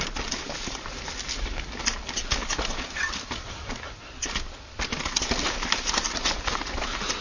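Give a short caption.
Mountain bike riding fast down a rough dirt trail: wind rumbling on the helmet or body-mounted camera microphone under a rapid clatter of knocks and rattles as the tyres and bike go over rocks and roots.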